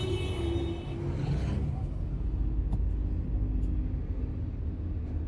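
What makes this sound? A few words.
traffic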